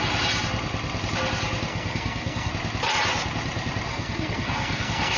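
A vehicle engine running steadily with a low, fast-pulsing rumble, with three short bursts of noise over it about half a second, two and a half and five seconds in.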